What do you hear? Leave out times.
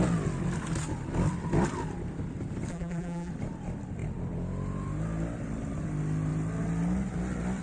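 Trials motorcycle engine revving in short bursts and falling back as the bike is ridden over rough ground.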